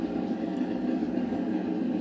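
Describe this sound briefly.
Eggs at a rolling boil in a stainless steel saucepan on an electric coil burner, picked up through a contact mic: a steady, dense rumble with faint scattered ticks.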